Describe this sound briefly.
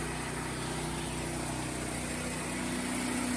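Frontier OS23 portable band sawmill cutting through an oak log.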